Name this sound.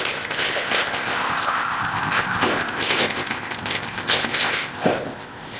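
plastic bag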